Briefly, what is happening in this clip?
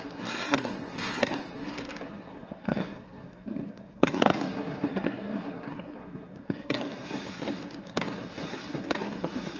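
Fireworks display.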